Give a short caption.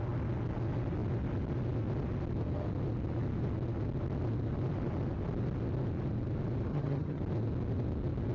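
Loud, steady noise with a low hum underneath, unchanging throughout, with no distinct events.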